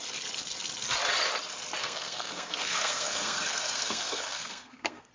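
Water pouring out of a plastic pot of wet brass cartridge cases through a perforated strainer lid into a sink, the cases clinking against each other as the pot is tipped. A few sharp clinks near the end as the pot is set down and the lid lifted off.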